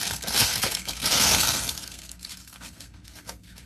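Clear plastic bag crinkling as a plastic water bottle is pulled out of it, loudest in the first two seconds, then dying down to fainter rustles.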